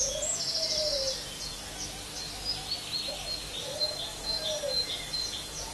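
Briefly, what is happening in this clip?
Several songbirds singing and chirping in quick trills, with a lower call that rises and falls, repeated several times in the first part.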